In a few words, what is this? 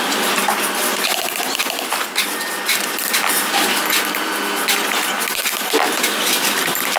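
handling noise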